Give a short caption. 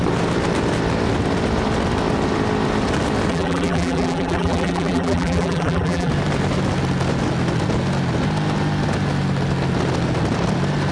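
Sportbike engine running hard on a racetrack, its revs climbing and dropping several times through the lap, with wind rushing over the microphone.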